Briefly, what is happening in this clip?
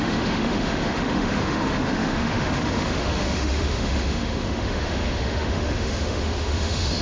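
A freight train's cars rolling past at speed: a steady rumble and clatter of steel wheels on rail.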